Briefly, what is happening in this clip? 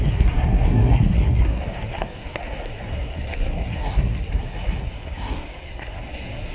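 Mountain bike tyres crunching and crackling over a gravel trail while riding, with a few scattered clicks and rattles.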